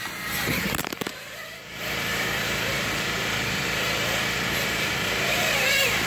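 Nitro-engined RC race cars running their high-pitched whine past the microphone, the pitch falling as they go by. About half a second in come a few sharp knocks of the camera being handled. After that the engine noise carries on as a steady rumble, with another car's whine rising and falling near the end.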